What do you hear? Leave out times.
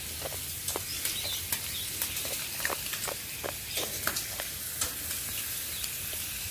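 Bacon frying on a barbecue: a steady sizzle with many small sharp pops and crackles.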